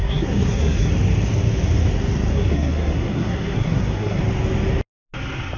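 A vehicle engine running steadily with a low rumble, broken by a brief total dropout of sound about five seconds in, after which the background is quieter.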